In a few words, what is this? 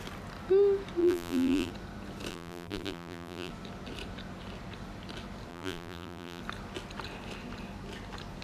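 person eating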